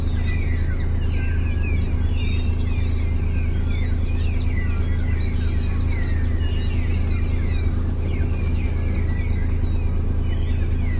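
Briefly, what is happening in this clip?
Small birds chirping continuously, many short, quick downward-sliding chirps overlapping one another, over a steady low hum.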